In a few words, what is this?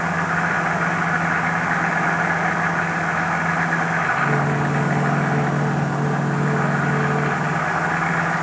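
milling machine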